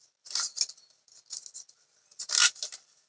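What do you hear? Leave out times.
Hard plastic parts of a Bajaj juicer being handled: about a dozen scattered knocks and clicks as the clear lid and body parts are lifted and set down, with short bursts of crinkling plastic wrapping between them.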